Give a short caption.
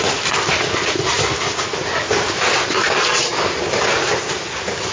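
A husky puppy and a ferret scrabbling on a tile floor: scattered light clicks and taps of claws.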